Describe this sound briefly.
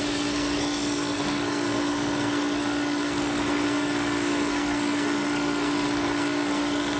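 Tuxing 4500 PSI high-pressure air compressor running steadily, pumping up pressure in a pressure test. It is a loud, even machine drone with a strong steady hum.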